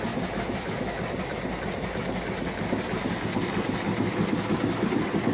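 Small single-cylinder horizontal steam engine running steadily, its exhaust chuffing up the boiler stack in a rapid, even beat along with the clatter of its moving parts.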